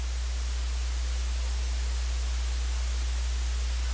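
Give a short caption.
Dark ambient drone from a horror film's soundtrack.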